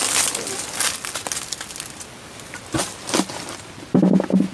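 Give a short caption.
Dry leaf litter crunching and rustling underfoot and under hand as a person steps about and picks fallen fruit off the ground, in irregular crackling bursts.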